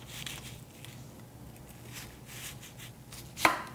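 Chef's knife cutting an onion on a wooden cutting board: faint slicing strokes through the onion, then near the end two sharp knocks of the blade on the board, about half a second apart, as the dicing begins.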